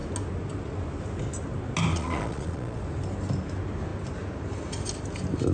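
Small metal clicks and scrapes of a screwdriver working a screw in an aluminium 3D-printer heat bed plate, with one sharper clink about one and a half seconds in.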